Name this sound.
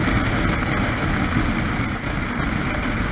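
motorcycle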